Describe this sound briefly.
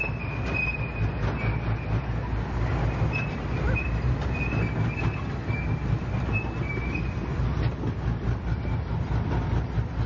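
Ride-on miniature train running along its track, heard from aboard: a steady rumble from the wheels with frequent clicks over the rail joints.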